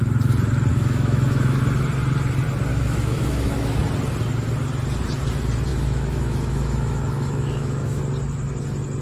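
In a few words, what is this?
vehicle engine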